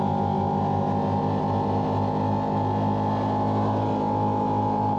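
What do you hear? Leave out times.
Engine of a track-equipped side-by-side UTV running steadily under way, heard from on board: a constant drone with a steady whine held above it.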